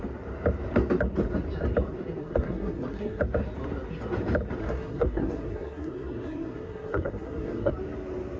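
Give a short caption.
Kintetsu electric train running, heard from on board: a steady rumble with wheels clicking over rail joints.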